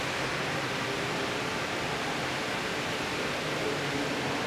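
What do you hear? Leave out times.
Steady, even rush of the Rain Vortex, the world's largest indoor waterfall, pouring down through the centre of a glass dome.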